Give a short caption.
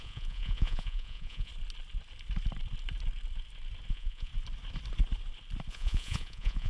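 Mountain bike descending rocky singletrack, heard through an action camera mounted on the rider: a constant low rumble of tyre and wind noise with frequent sharp knocks and rattles as the bike bounces over rocks.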